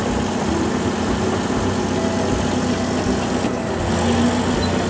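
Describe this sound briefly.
Steady low engine drone like a backhoe loader's diesel idling.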